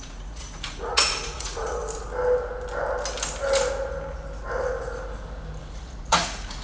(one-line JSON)
{"title": "Berlin Bürknerstr., backyard window - a dog, someone locks a bike", "date": "2014-06-27 22:30:00", "description": "backyard continued: a dog barks (never heard before), someone locks a bike, night ambience\n(Sony PCM D50)", "latitude": "52.49", "longitude": "13.42", "altitude": "45", "timezone": "Europe/Berlin"}